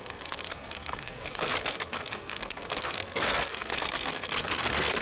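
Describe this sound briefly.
Wind rushing over a small camera's microphone as it moves along a street on a pedicab, with irregular crackles and knocks running through it.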